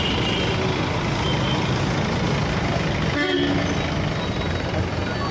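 Busy street traffic with vehicle engines running, and a vehicle horn honking briefly about three seconds in and again near the end.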